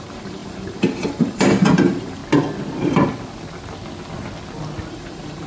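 Nuggets frying in a wok of hot oil with a faint, steady sizzle. A few sharp clanks of a utensil against the wok come between about one and three seconds in, as the nuggets are stirred and moved around.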